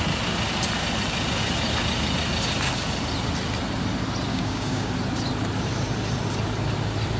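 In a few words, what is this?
diesel engine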